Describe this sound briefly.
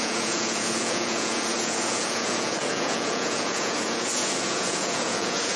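Forging machinery running: a loud, steady mechanical noise with a constant low hum and no separate hammer blows.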